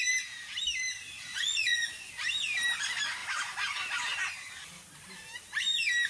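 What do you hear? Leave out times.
Carnaby's black-cockatoos calling.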